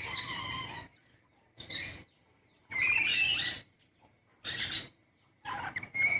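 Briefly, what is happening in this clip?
Small parrots calling in a courting pair: a busy run of short, harsh chattering calls and squawks, one after another with brief gaps.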